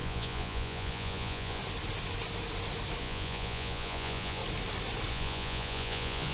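Puris deep-frying in hot oil, a steady sizzle.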